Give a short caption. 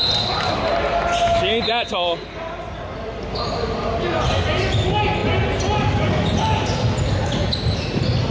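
Basketball game sounds in a gymnasium: a ball being dribbled on the hardwood court and sneakers squeaking, under steady crowd chatter and shouts.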